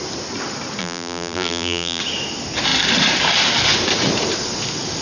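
Steady high insect buzzing, with a short chirp about one and a half seconds in and a louder stretch of rustling from about two and a half to three and a half seconds in.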